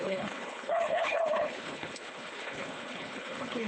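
Short stretches of voices in conversation over a steady background hiss.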